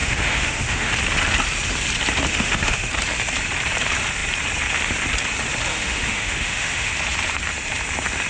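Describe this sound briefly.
Mountain bike riding fast down a dirt singletrack, its tyres rolling and crackling over dry leaf litter, with wind rushing over the helmet camera's microphone and the bike rattling over the bumps.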